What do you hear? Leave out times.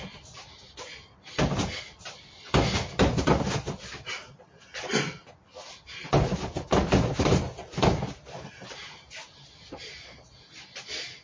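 Gloved strikes landing on an Everlast freestanding punching bag: sharp thuds and slaps in quick combinations of several hits, with short pauses between the combinations.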